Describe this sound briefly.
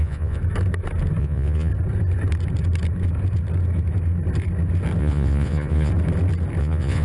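Steady, loud wind buffeting and rumble on the microphone of a GoPro Hero 2 carried on a mountain bike, mixed with tyre noise on a dirt track.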